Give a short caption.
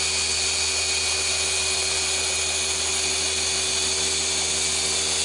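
Rupes LHR 15 random-orbital polisher running steadily with a foam pad working polish into car paint during defect correction. It gives a continuous motor whine over a low hum.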